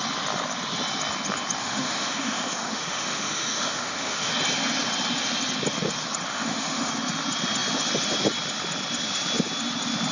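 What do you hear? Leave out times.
Small turbine helicopter running on the ground with its rotor turning: a steady engine whine and rotor noise.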